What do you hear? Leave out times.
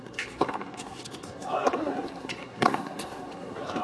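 A long tennis rally on a hard court.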